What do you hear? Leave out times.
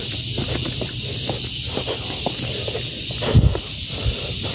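A steady high-pitched hiss of forest insects runs throughout, with quick footsteps on concrete steps.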